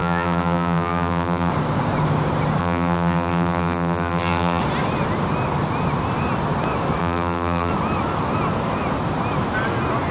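A flock of waterbirds on a lake calling, many short rise-and-fall calls overlapping without pause. A steady low hum runs underneath and stops about four seconds in.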